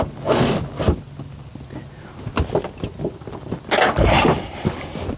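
Seat of a Sling 2 light-sport airplane being worked on its rails by hand: scattered clicks and knocks from the seat-adjust lever and the seat sliding, with the loudest cluster of knocks about three and a half seconds in.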